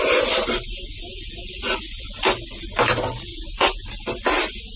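Metal spoon stirring and scraping a bread-crumb and sugar mixture around a hot pan, with sharp spoon scrapes and clicks against the pan every second or so over a light steady sizzle of the mixture frying in ghee.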